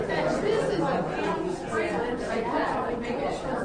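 Indistinct talk: several people chatting, too unclear to make out words.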